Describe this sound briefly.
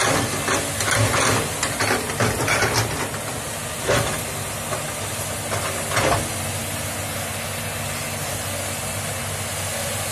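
Komatsu hydraulic excavator's diesel engine running steadily under load while it digs.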